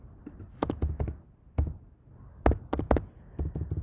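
Typing on a computer keyboard: separate key clicks, then a quicker run of keystrokes near the end.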